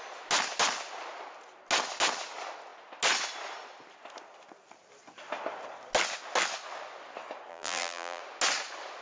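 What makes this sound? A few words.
pistol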